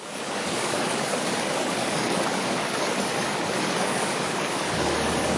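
Sea surf: waves breaking and washing against a rocky shore, a steady rushing noise that fades in at the start. A low hum joins about four and a half seconds in.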